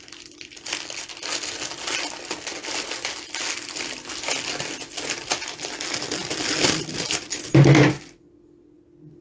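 Crinkling and rustling of small plastic jewelry packets and light clinks of costume jewelry handled at a table, with a louder thump a little after seven and a half seconds in. The sound then cuts out abruptly.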